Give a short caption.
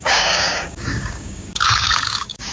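Close-miked paper-crafting sounds: tape stickers lifted off their backing with tweezers, cut on the backing sheet with a craft knife, and smoothed onto journal paper by hand. They come as a run of short scrapes and rustles with brief pauses between them.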